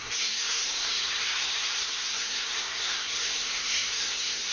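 Hand-held hose sprayer spraying water onto a dog's coat: a steady hiss that comes on sharply just after the start.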